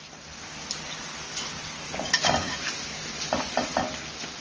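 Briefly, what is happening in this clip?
Bangamary fish shallow-frying in hot oil in a skillet.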